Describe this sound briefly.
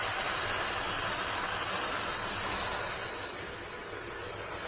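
Boiled macaroni and chicken masala being stirred with a spatula in a hot, steaming frying pan, over a steady hiss with a low hum underneath.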